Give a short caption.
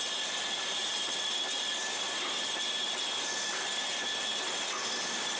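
CBN insert turning a slurry pump part on a vertical lathe: a steady cutting hiss with a high, unbroken squeal from the tool on the metal.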